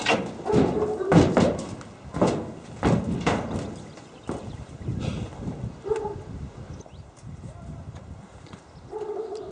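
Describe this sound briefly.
Footsteps knocking on a sheet-metal roof.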